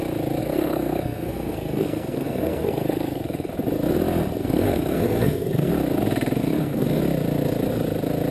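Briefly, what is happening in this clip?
The rider's own dirt bike engine, heard up close, running steadily as it is ridden along a trail. Its pitch rises and falls with the throttle.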